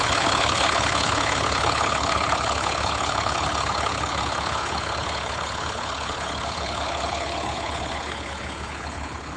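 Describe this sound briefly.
A 2009 International straight truck's diesel engine idling steadily.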